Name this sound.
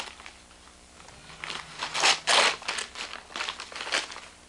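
newspaper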